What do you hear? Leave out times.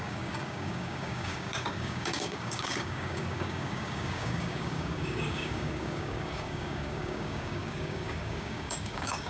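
Sharp metallic clinks and knocks from shock absorber parts and tools being handled on a workbench, coming in small clusters, over a steady hum of road traffic.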